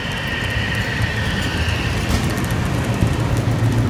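A motorcycle engine running as the bike pulls away down the street, over a steady low rumble.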